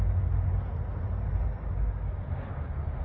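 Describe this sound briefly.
Steady low rumble of a consist of EMD GP40-2 diesel-electric locomotives, with their 16-cylinder two-stroke engines, moving slowly toward the listener, mixed with road traffic passing on an overpass.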